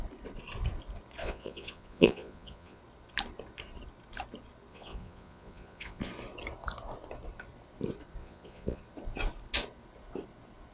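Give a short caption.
Close-miked chewing and crunching of crispy chicharon bulaklak (deep-fried pork intestine) and pork sisig, with irregular sharp crunches and wet mouth sounds.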